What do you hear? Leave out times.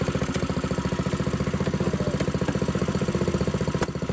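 Coleman minibike's small single-cylinder engine running steadily.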